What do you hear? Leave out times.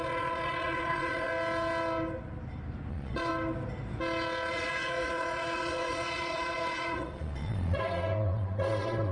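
Diesel locomotive air horns sounding a run of long and short blasts, several notes together in a chord, with short breaks between blasts.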